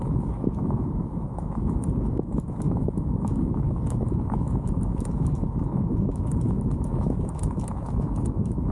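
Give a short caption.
E-bike tyres crunching and rattling over a loose gravel road in a continuous, rough rumble.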